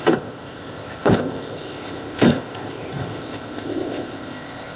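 The plastic cover of a Husqvarna Automower 430X robotic mower being pressed back onto its body, snapping into place: a soft click, then two sharp snaps about a second apart.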